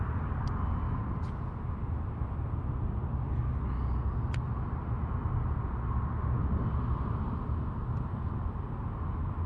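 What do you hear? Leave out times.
Steady outdoor background noise: a low wind rumble on the microphone over a constant distant traffic hum.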